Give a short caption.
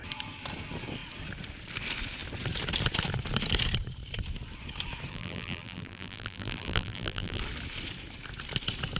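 Wind buffeting the microphone while a mountain bike runs fast down a dirt trail, its tyres rumbling over the ground and the bike rattling. Three sharp clattering knocks come through the run.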